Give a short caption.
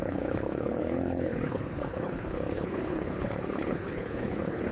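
Dirt bike engines running and revving as the bikes pull away and ride along a gravel track, the revs climbing and dropping several times through the gears.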